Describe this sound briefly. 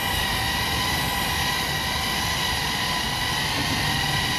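Skydio R1 quadcopter drone in flight: a steady propeller whine of several even tones over a rushing noise.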